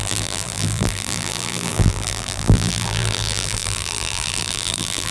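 Battery-powered Thomas TrackMaster toy engine running steadily around plastic track, its small electric motor giving a low hum. Three sharp clicks come about a second and a half, two, and two and a half seconds in.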